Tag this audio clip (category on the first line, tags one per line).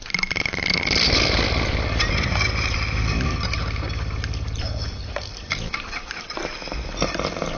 Sound effects > Objects / House appliances
junk
metal
musique-concrete
objet-sonore
acousmatic
Soma
Soundwich